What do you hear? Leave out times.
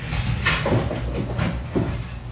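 Hair and felt fabric rustling as a heatless-curl band is unwound from the hair by hand.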